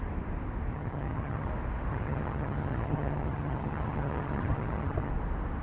Soundscapes > Urban
Busy Street, Day, Buses, Cars 2, 2OA - Spatial Audio
Busy street during the day with a lot of traffic, Wood Green, London. Recorded with Reynolds 2nd Order Ambisonics microphone, the audio file has 9 tracks, already encoded into B-Format Ambisonics. Can be encoded into binaural format.
2OA, Ambience, Ambisonics, AmbiX, Binaural, Bus, Busy, Cars, City, City-Ambience, Day, Free, Immersive, Immersive-Audio, Multichannel, O2A, Road, Spatial, Spatial-Audio, Street, Traffic, Transport, Travel, Urban, Walking